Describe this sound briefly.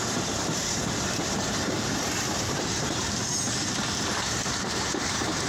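Passenger train running at speed, heard from on board: a steady rumble of the wheels on the rails with a continuous clatter and rattle from the coach.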